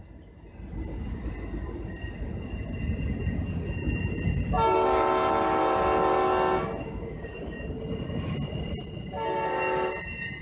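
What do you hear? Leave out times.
Diesel freight locomotive air horn sounding two long blasts and one short one, the opening of the long-long-short-long grade-crossing signal. Under it a steady high wheel squeal and the rumble of freight cars rolling past on curved track carry on.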